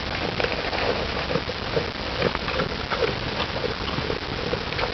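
Alpaca eating feed pellets from a plastic bowl: a steady run of irregular crunches and clicks as it chews and noses through the pellets.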